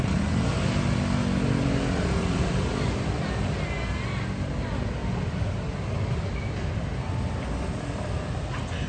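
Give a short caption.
Street traffic of motor scooters and cars passing close by, their engines running.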